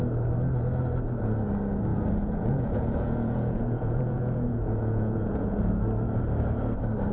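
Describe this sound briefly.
Porsche 911 rally car's flat-six engine.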